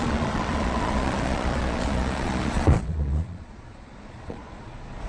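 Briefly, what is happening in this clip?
Mesh bags of split firewood dropped onto a wooden deck.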